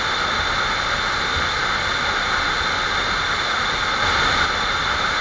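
Waterfall's steady rush of falling water, an even, fairly faint hiss with no breaks.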